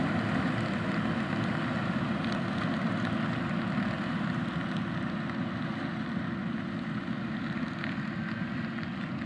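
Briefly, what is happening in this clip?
Challenger MT775E rubber-track tractor's engine running as it pulls a working manure spreader, slowly fading as it moves away.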